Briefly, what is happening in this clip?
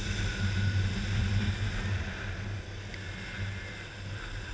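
Electric longboard rolling on asphalt: a steady rumble of urethane wheels on the road mixed with wind buffeting the low-mounted action camera's microphone, with a faint high whine over it at times.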